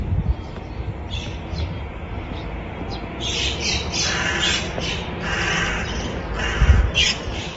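Crows cawing repeatedly, with a run of calls in quick succession from about three and a half seconds in. A low thump on the microphone about six and a half seconds in.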